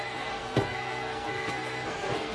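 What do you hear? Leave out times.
A steady machine hum with faint high tones, one of them breaking on and off, under a few sharp clicks and knocks as the plastic chartplotter chassis and a small screwdriver are handled.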